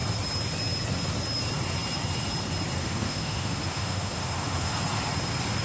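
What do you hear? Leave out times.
Erickson S-64 Air-Crane heavy-lift helicopter's twin turboshaft engines running steadily: a loud, even rush of noise with several high, steady turbine whine tones over it.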